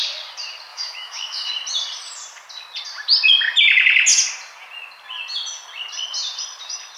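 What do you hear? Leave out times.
Small birds chirping and singing: quick runs of high, sharp notes in several separate bursts.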